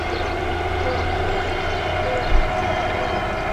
Nagozelo do Douro, Portugal - Manha ao lado do Douro, Nagozelo
Manha em Nagozelo do Douro. Mapa Sonoro do Rio Douro. Morning next to the Douro river in Nagozelo do Douro. Douro River Sound Map
8 August 2010